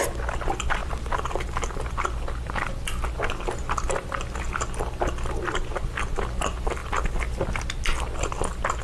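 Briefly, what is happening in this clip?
Close-miked eating of thin glass noodles.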